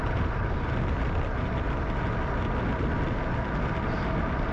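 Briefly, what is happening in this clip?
Loud, steady wind rush on the microphone of a camera on a racing bicycle moving at about 28 mph, with a deep rumble and a constant hum of a few steady tones underneath.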